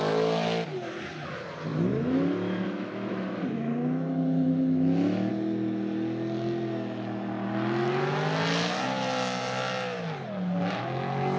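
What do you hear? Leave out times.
Supercharged BMW M3 E92's V8 at full drift, revs repeatedly rising and falling as the car passes through the corners, with tyre squeal in places.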